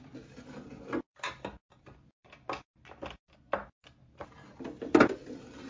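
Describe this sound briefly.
Plastic lip-product tubes and small jars clicking and tapping as they are set one by one into clear acrylic organiser trays and drawers.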